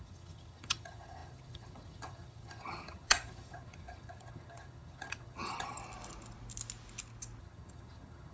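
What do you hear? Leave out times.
Small metal clicks and clinks from the steel brake band and linkage of a Husqvarna 236e chainsaw's chain brake being handled and unscrewed with a screwdriver.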